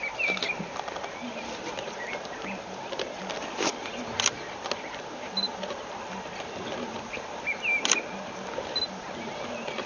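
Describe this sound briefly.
Male lion feeding on a buffalo carcass, chewing and tearing at the meat.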